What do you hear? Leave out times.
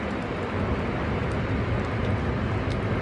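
Heavy rain falling steadily, a dense even hiss with a few sharp ticks of drops.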